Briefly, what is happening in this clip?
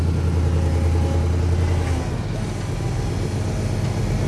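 Lifted off-road 4x4's engine running under load, revving up and falling back again and again as it crawls over a rutted trail.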